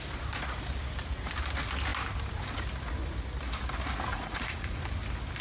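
Coconut palm being picked overhead: stems and dry fronds snapping and crackling in scattered sharp cracks, the loudest about one and a half seconds in and again near the end, over a steady low rumble.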